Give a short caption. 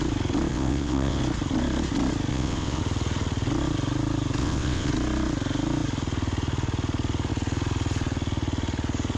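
Off-road dirt bike engine running and revving up and down as it is ridden over trail, loud and continuous.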